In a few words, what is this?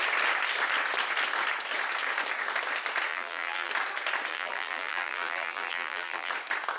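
applause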